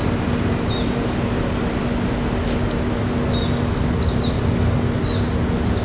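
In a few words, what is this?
bird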